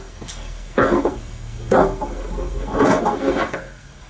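Large fabric shears snipping through heavy dress fabric while cutting out a neckline: four sharp snips about a second apart.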